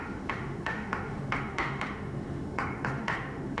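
Chalk on a blackboard: a quick, uneven run of sharp taps, several a second, as small crosses are struck onto the board.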